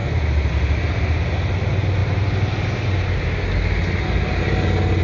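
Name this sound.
engine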